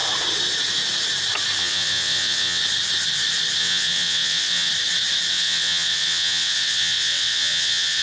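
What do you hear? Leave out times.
Loud, steady chorus of forest insects buzzing in several high pitches.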